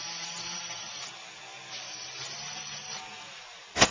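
Compressed air from an air compressor hissing into a homemade air-cannon pressure chamber as it is filled toward 60 psi, with a faint low hum under the hiss. The hiss stops about three seconds in, and a single sharp click follows about a second later.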